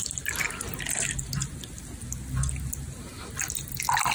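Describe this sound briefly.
Brewed green tea poured from a jug into a glass.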